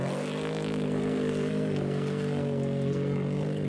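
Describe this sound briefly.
Off-road race truck engine revving hard as it slides through dirt corners.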